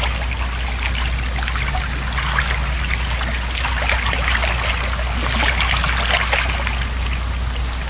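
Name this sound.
ocean waves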